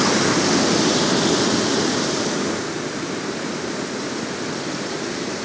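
Rushing water of a river's rapids and small waterfall, a steady hiss, easing a little about halfway through.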